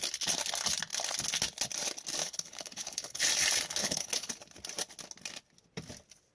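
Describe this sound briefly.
Light clicks and taps of cards and a plastic toploader being handled.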